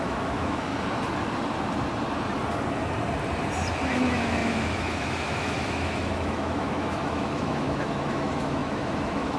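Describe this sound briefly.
Steady road noise heard from inside a Sprinter passenger van cruising on a highway: a constant tyre and engine drone.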